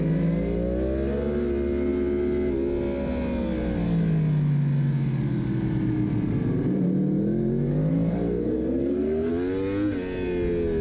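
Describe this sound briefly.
Onboard sound of a Yamaha YZF-R1's crossplane inline-four at racing pace: the engine note falls as the bike slows for a corner, climbs again under throttle, sinks lower into a slower corner.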